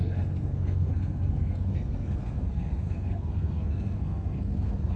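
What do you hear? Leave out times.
Steady low rumble of a coach bus's engine and road noise, heard from inside the passenger cabin while the bus is moving.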